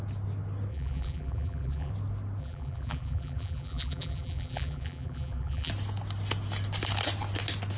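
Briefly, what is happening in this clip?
Hands handling a plastic power adapter and its detachable plug head: a string of light clicks, scrapes and rustles, with a steady low hum underneath.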